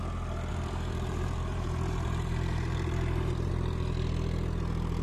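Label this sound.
tractor engine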